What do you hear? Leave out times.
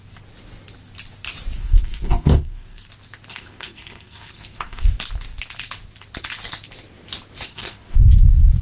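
Hands handling a red Swiss Army knife and small parts on a desktop: scattered crinkling and clicking, with a few dull knocks on the table.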